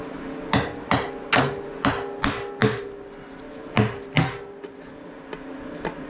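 Rubber hammer tapping the aluminium primary cover of a Harley Sportster to break its gasket seal and free it: six quick taps about half a second in, then two more a second later, each ringing briefly in the cover.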